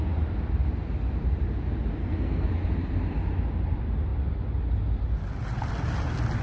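Outdoor street ambience: a steady low rumble of wind on the microphone and passing traffic. About five seconds in it changes to the steady splashing hiss of a fountain's water jets.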